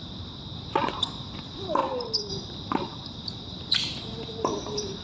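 Tennis ball hit off rackets and bouncing on a hard court: a serve struck about a second in, then sharp knocks roughly a second apart as the rally goes on. A steady high insect drone runs underneath.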